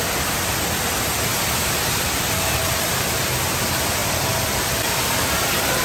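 The Rain Vortex indoor waterfall: a tall column of water plunging from an opening in a glass roof into a pool, making a loud, steady rush.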